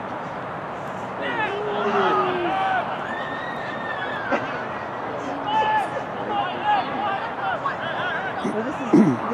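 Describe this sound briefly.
Referee's whistle.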